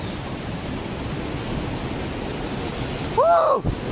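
Mountain stream cascading over boulders, a steady rush of white water. Near the end a person's voice gives one short loud call that rises and falls.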